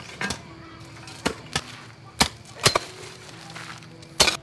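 Garden hoes chopping into hard soil to dig up arrowroot: a series of about seven sharp strikes at uneven intervals, the loudest one near the end.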